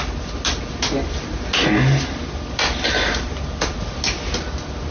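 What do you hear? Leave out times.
A paper towel being handled, folded and pressed around a forearm.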